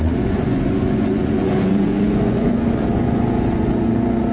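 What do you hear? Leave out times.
Motorcycle engine running under way.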